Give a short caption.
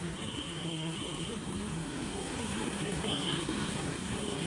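Street ambience of road traffic passing steadily, with louder swells as vehicles go by, and indistinct voices.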